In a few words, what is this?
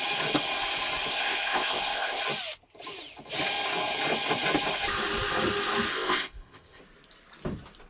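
power drill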